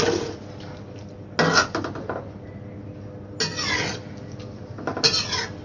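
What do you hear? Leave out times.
Metal spatula scraping and knocking against a wok while stirring a simmering chicken liver and gizzard stew, in about a dozen short, irregular strokes. It is the stirring stage as the sauce cooks down.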